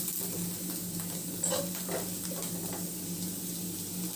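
Fermented bamboo shoot (hendua), green chillies and mustard seeds sizzling in hot oil in a non-stick pan as they are roasted. A wooden spoon stirs and scrapes them, with one sharper tap about one and a half seconds in.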